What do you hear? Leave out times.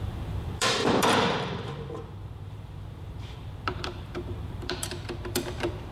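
Hand tools on metal.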